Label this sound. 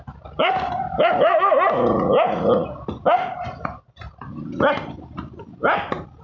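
dog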